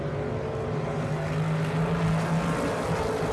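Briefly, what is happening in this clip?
A pack of hobby stock race cars' engines running hard around a dirt oval: a loud, continuous engine drone whose pitch rises and falls as cars come off the turns and back onto the throttle.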